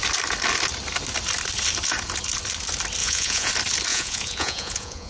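Packaging of a fire starter crinkling and tearing as it is unwrapped by hand, in a string of irregular crackles.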